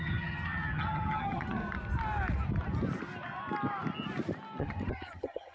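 Overlapping distant shouts and calls of players and sideline spectators at an outdoor soccer game. A low rumble on the microphone runs through the first three seconds, and a few short knocks come near the end.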